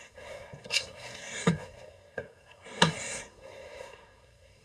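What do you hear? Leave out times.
Kitchen utensil knocking and scraping against dishes while cupcake batter is portioned out, in irregular clusters of sharp knocks with short pauses between them.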